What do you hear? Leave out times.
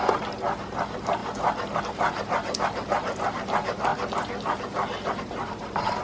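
A spatula stirring thick, cheesy potato soup in a stainless-steel pot to melt the shredded cheese in.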